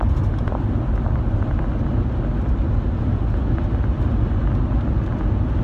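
Steady road and engine rumble inside a moving car's cabin, with a few faint ticks.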